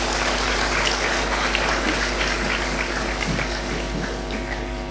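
Audience applauding, the clapping fading away over the few seconds, with a steady electrical mains hum underneath.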